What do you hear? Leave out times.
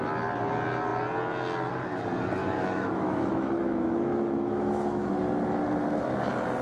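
Several racing motorcycle engines revving as the bikes ride round the sand course, their pitch rising and falling again and again as they accelerate and slow for the corners.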